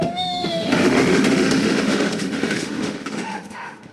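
A held high voice note for about the first second, then the hard plastic wheels of a child's ride-on toy train rattling and rumbling as it is pushed over stone paving, fading away near the end.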